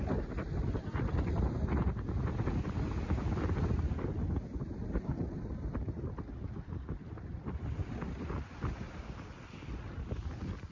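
Wind buffeting the microphone in a heavy, gusting low rumble, with surf washing on the shore behind it.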